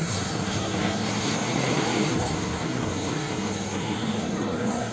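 Diesel engine of a Hino 300 fuel tanker truck running, with tyre and road noise, as the truck drives past and away. The engine note dips and then climbs again about three and a half seconds in.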